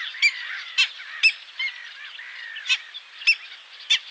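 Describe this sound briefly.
Black-winged stilts calling with sharp, yapping notes.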